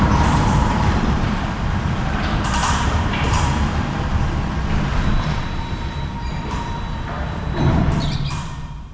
Sound effects > Other
EvocativeAudio, Garage Door Opening, Creaking, Metal Clanging
Recording a steel sectional garage door, squeaking and clanging of the nylon rollers, running in the steel tracks. Electrical garage door motor running. Microphones are 1 meter away. Zoom H6E used for recording and Rode N5 Microphones used in a ORTF set up.
Close, Closing, Creaking, Door, ElectricMotor, Foley, GarageDoor, Mechanical, Opening